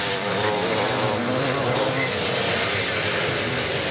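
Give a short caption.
Engines of a field of vintage twin-shock motocross bikes racing, many revving together, their pitch rising and falling.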